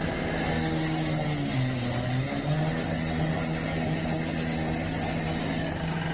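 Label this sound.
cut-off saw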